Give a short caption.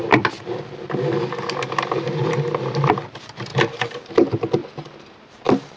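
Cuttlebug hand-crank die-cutting machine being cranked.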